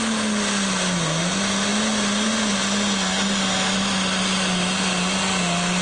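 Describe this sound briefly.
International pro stock pulling tractor's turbocharged diesel at full throttle, pulling a weight-transfer sled.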